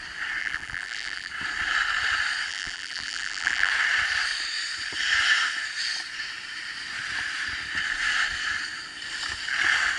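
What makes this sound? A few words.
skis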